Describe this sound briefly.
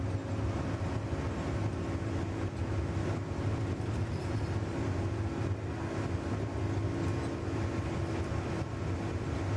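Volvo bus heard from inside while cruising at speed.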